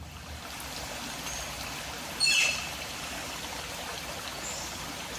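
A shallow creek trickling steadily over rocks. About two and a half seconds in, a bird gives a short, quick run of high chirps, and a couple of fainter high calls come and go.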